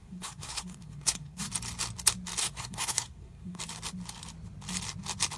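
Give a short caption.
MGC 7x7 speedcube, unlubricated and dry, having its layers turned by hand: a steady stream of irregular plastic clicks and clacks as the turns snap into place.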